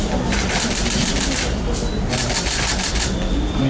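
Camera shutters firing in two rapid bursts of quick clicks, each lasting about a second, with a low murmur of voices beneath.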